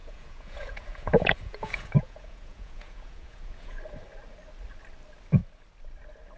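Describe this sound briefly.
Muffled underwater sound picked up by a submerged camera: a low wash with scattered sharp clicks and knocks.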